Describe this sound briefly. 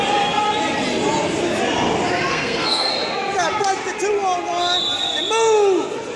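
Many voices calling and shouting, echoing in a large gym hall, with a few short high squeaks among them.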